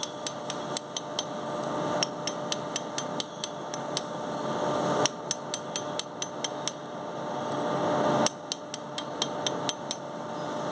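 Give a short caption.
Hand hammer tapping a steel drift pin set in the slot of a machine-tool spindle's lock nut, light metallic taps in quick runs of several, to unscrew the nut gently so its thread is not damaged.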